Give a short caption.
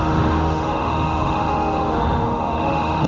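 Pole hedge trimmer running steadily at constant speed as its blades work along the top of a hedge.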